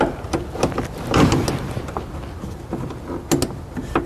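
A few faint, short clicks and scrapes of a metal jumper-cable clamp being handled and pressed against the battery jump post and cross-car brace. No spark is heard: the post is coated and does not conduct.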